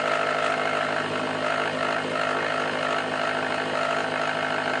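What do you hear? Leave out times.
Milling machine running with an end mill cutting steel: a steady machine whine under the rasping noise of the cutter taking chips.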